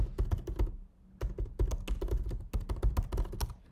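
Typing on a computer keyboard: quick runs of key clicks, with a short pause about a second in, stopping shortly before the end.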